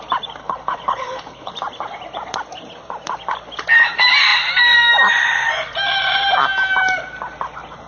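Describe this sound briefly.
Cayuga duck and her week-old ducklings calling.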